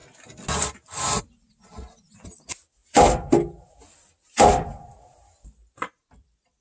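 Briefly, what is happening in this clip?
Hand work on wood.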